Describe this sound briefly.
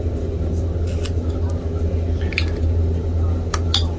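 Hand tools working a small wooden carving: a few light clicks and cuts.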